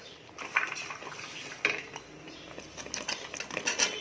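Light, scattered clinks and taps of utensils against a cooking pan as chopped green beans are tipped into a simmering curry.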